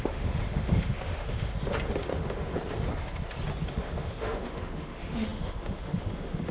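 2WD Ford Ranger pickup crawling over a rocky trail: a steady low rumble of engine and tyres, with scattered knocks and rattles as the truck works over the rocks.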